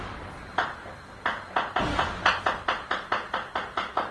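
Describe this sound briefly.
Celebratory gunfire into the air heard from indoors.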